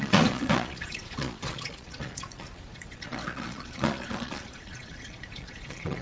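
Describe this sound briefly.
Engine oil dripping and trickling from the open drain-plug hole of a Ram EcoDiesel 3.0L V6's oil pan into a plastic drain pan: irregular drips, a few of them louder.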